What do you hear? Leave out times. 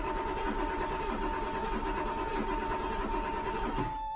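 1984 BMW 733i's 3.2-litre inline-six cranking on the starter without firing.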